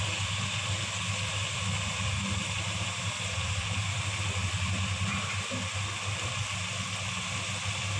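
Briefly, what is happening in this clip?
Steady hissing sizzle of a steel pot of chicken and onion-tomato masala cooking on a gas stove, with beans and ginger just added.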